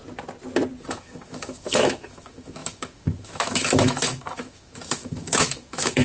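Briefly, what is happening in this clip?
Handling of power cables and plastic plugs being fed through holes in a workbench panel.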